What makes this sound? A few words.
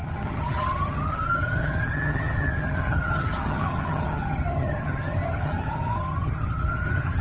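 siren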